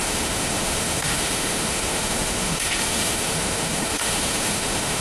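A hand digging tool striking packed sand and gravel, five sharp clicks about a second and a half apart over a steady hiss.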